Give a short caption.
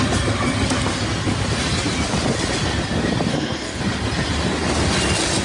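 BNSF freight train passing close by.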